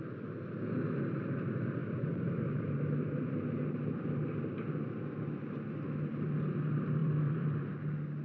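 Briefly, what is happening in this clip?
Propeller aircraft engines running steadily, with a low hum and a few rises and falls in level.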